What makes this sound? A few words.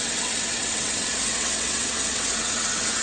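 running water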